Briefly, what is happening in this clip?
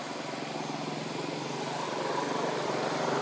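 An engine passing by.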